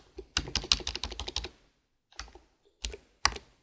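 Typing on a computer keyboard: a quick run of keystrokes for about two seconds, a short pause, then a few more keys.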